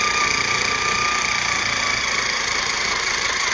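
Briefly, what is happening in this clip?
Electric drill turning an auger bit into the ground, boring a deep hole in soil. The motor whine runs in stops and starts.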